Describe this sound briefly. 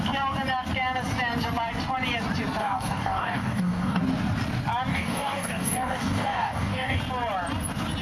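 Street traffic rumbling steadily, with people's voices talking throughout.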